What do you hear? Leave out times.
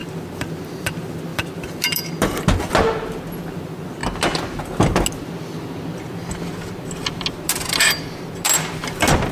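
Scattered metal clicks, clinks and light knocks of hand tools and small parts as a throttle pedal assembly is taken apart on a workbench, over a steady low hum.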